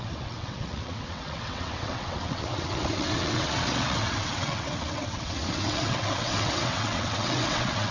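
Engine of a 1990s Ford F-series pickup running and revving as the truck drives out of a mud hole, growing louder from about three seconds in.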